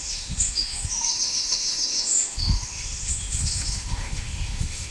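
Wild birds chirping and calling, with short high notes that drop in pitch and, about a second in, a quick evenly spaced run of about seven high notes. A low rumble runs underneath.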